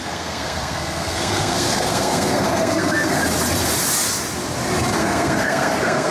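Freight train of tank wagons passing at speed close by: a steady rumble and hiss of wheels on rail that builds to its loudest about two and a half seconds in, with brief wheel squeals.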